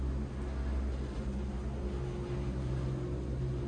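Gondola cabin running through a cable-car station, heard from inside the cabin: a loud, steady low rumble with a steady hum over it.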